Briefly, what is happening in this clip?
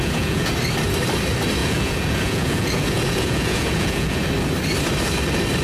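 Covered hopper cars of a Norfolk Southern grain train rolling past at close range: a loud, steady rumble and clatter of steel wheels on the rails that stays even throughout.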